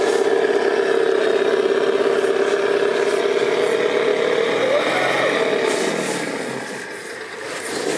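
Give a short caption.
RC scale crawler's electric motor and gearbox whining steadily as it climbs through dry leaves. The whine drops away as the throttle eases.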